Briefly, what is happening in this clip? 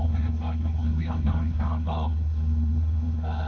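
Turbocharged LS V8 running just after its first start on a fresh Holley Terminator X base tune. It holds a fast idle of about 1,750 rpm.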